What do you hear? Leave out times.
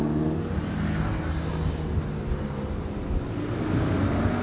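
A car engine accelerating.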